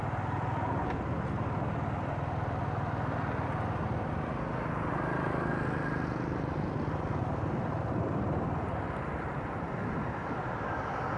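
A motorbike running steadily at riding speed, its engine hum mixed with tyre and road noise on a rough, damaged concrete road.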